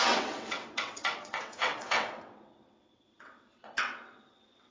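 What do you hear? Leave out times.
Hammer blows on a punch driving rivets out of a 1930 Ford pickup's steel chassis rails.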